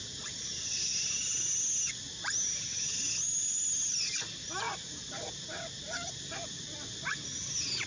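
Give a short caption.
Macaque screaming: two long, high-pitched squeals.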